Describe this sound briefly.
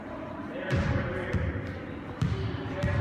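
Soccer balls being kicked and bouncing in a gym.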